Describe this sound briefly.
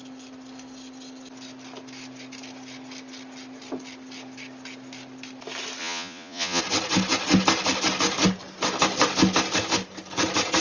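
A spatula scrapes and taps around a stainless steel mixing bowl with scattered clicks as batter is stirred. A quieter stretch follows while an apple is cut.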